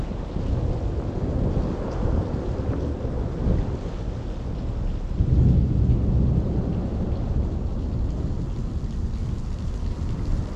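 Heavy rain pattering and splashing steadily, with a low rumble underneath that swells loudest about five and a half seconds in.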